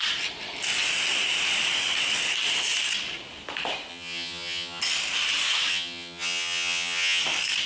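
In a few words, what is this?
spray can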